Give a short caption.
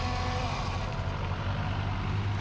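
Off-road 4x4's engine running loudly and steadily.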